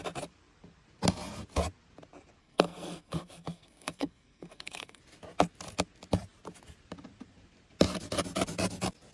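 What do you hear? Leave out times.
Utility knife blade slicing through corrugated cardboard: bursts of rapid scraping strokes with short pauses between them.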